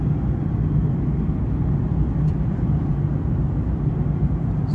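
Airliner cabin noise in flight: a steady low rumble of engines and airflow.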